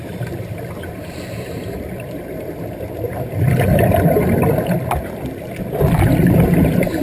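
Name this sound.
scuba bubbles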